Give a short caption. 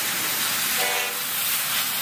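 Freight train of tank cars rolling past: steady noise of steel wheels on the rails.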